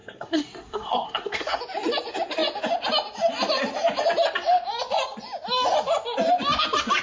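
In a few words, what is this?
baby laughter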